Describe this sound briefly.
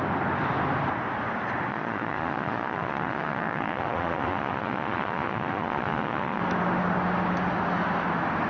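Steady outdoor ambience: an even hiss.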